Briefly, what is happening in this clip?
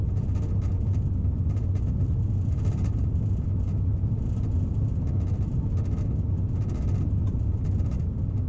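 Diesel-hydraulic engine of a DB class 294 shunting locomotive running with a steady low drone, heard from inside the cab, with scattered faint clicks from the wheels on the track.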